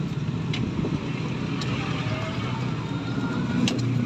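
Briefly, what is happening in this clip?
Road and traffic noise heard from inside a moving electric tricycle on a wet street: steady tyre and road noise with scattered light clicks and rattles.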